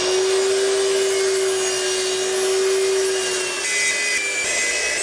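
Metabo HPT miter saw running with a steady whine, its blade cutting into a maple table leg about three and a half seconds in.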